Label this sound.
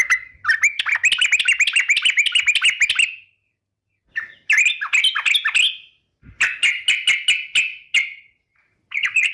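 bulbul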